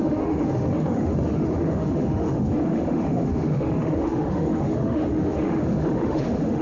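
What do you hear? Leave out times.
Steady, loud cabin noise of a Southwest Boeing 737 in flight: jet engine and airflow noise heard from inside the passenger cabin beside the wing, with a low hum and a faint high whine.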